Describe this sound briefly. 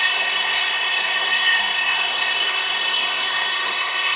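Kingmac CNC milling machine's spindle cutting a lock cut-out into an aluminium door profile: a steady high whine made of many tones over a hiss of cutting.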